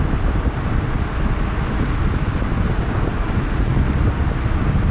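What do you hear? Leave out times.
Steady loud rushing noise, heaviest in the low end, with a few faint high ticks.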